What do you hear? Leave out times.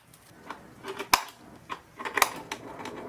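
Sharp clicks and light metallic rattling as a steel piano hinge is handled and screwed onto a plywood cabinet with a hand screwdriver. A few separate clicks come first.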